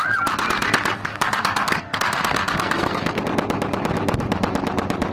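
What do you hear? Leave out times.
Rapid machine-gun fire.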